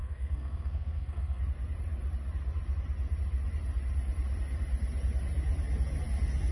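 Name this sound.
freight train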